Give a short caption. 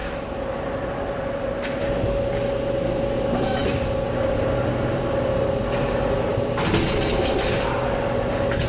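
Air wrench on a Yamaha linear gantry fastening condenser nuts in a robotic assembly cell.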